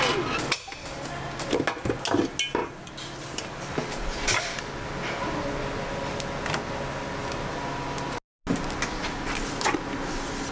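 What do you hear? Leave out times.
Silicone spatula scraping and knocking against a stainless-steel mixer bowl and whisk as whipped cream is scooped out into a plastic food pan.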